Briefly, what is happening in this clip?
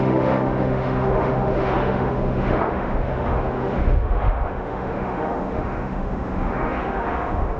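Agusta Westland AW109SP twin-turbine helicopter lifting off and flying past, its rotor and engine hum steady and loud, the pitch sliding down as it passes and climbs away.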